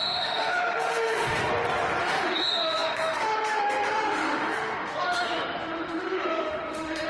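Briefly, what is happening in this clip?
Basketball bouncing on a hardwood gym floor and sneakers squeaking, with players and spectators shouting in the hall.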